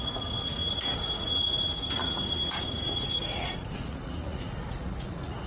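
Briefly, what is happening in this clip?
Raw salted potato sticks lifted by hand out of their water into a steel bowl, with a few light knocks.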